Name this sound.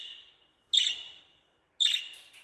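budgerigar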